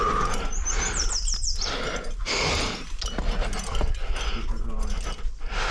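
A climber breathing hard in repeated noisy bursts from the strain of a steep, pumpy sport climb, with a sharp click a little past halfway.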